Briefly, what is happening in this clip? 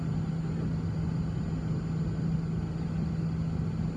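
Cessna 340's twin turbocharged six-cylinder piston engines running at steady low taxi power, a constant deep hum with no rise in power, heard from inside the cockpit.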